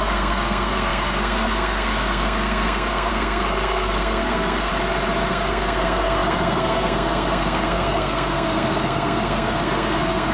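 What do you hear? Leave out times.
2003 Honda Pilot's 3.5-litre V6 idling steadily.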